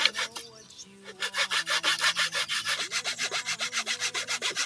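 Small metal saw blade sawing back and forth through the thick cardboard tube of an aerial firework, in fast, even rasping strokes of about seven a second, with a short pause about a second in.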